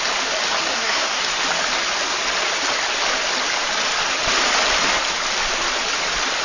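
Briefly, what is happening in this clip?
Small waterfall cascading over rock ledges into a pool.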